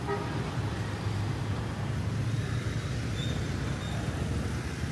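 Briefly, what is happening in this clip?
Busy street traffic, mostly motorbikes, with engines passing close and a few short horn toots. Voices of passers-by mix in.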